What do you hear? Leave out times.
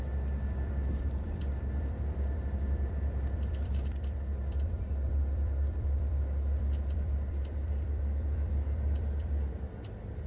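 Scania N94UD OmniDekka double-decker bus with ZF automatic gearbox driving, heard from on board.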